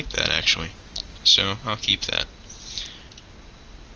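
A few soft computer-mouse clicks, with quiet mumbled speech in the first half.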